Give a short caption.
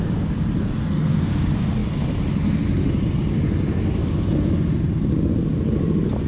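Motorcycle engines running steadily at cruising speed, heard from the seat of a touring motorcycle riding in a large group of bikes, with a deep continuous rumble.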